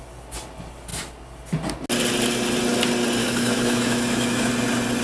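A few light knocks, then about two seconds in a drill press motor switches on abruptly and runs steadily with a constant hum, ready to drill a starter hole for a scroll-saw blade.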